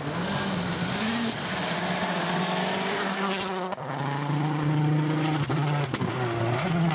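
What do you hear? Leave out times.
Rally car engine under hard throttle on a loose gravel stage, its pitch rising and falling with gear changes and throttle lifts through the corner, with a hiss of gravel under the tyres.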